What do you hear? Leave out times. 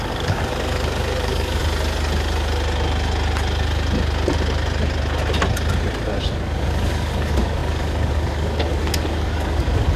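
Mercedes-Benz van idling with a steady low hum, with a few sharp clicks and knocks as its sliding side door is worked and a passenger climbs out.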